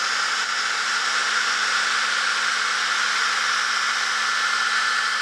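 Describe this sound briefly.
Hand-held hair dryer running on its low speed setting, a steady rush of air with a thin whine, blown over freshly poured epoxy-and-filler mix to draw out surface bubbles. Its sound shifts abruptly a few times.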